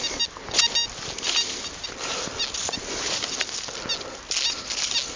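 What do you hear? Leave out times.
Footsteps crunching in snow, in repeated bursts of crisp noise.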